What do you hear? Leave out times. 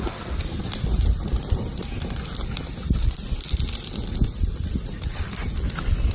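Rustling and scattered light crackles and clicks of dry grass stems and twigs being handled and snapped, over a low rumble.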